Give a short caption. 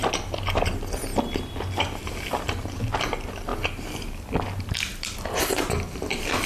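Close-miked chewing.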